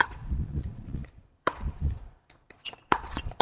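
Pickleball paddles striking the plastic ball in a rally: sharp, hollow hits about a second and a half apart at first, then quicker near the end, with a few lighter clicks between.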